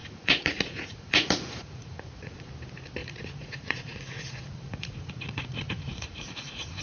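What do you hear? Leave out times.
A thin plastic stick scraping and picking pressed eyeshadow out of the pans of a plastic palette.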